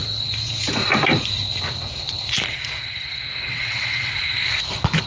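Crickets chirping in a steady high drone, with a couple of sharp clicks, one about halfway through and one near the end.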